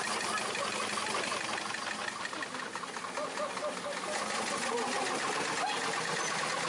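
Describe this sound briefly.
Miniature steam wagon's engine running with a fast, even beat as it moves slowly along.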